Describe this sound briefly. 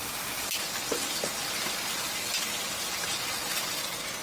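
Steady hiss of a small canister gas stove burning on low flame under a foil-wrapped apple.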